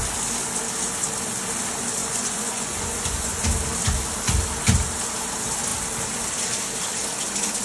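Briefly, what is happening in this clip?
Shower head spraying steadily onto a person's head and body and splashing in a tiled shower.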